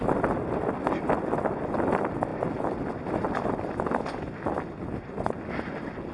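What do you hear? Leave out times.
Mountain bike tyres rolling over a loose gravel and rocky dirt trail, a continuous crunching rumble dotted with many small clicks and knocks from stones and the bike rattling over them.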